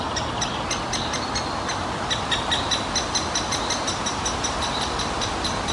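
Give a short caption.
Great spotted woodpecker nestling calling from inside its nest hole.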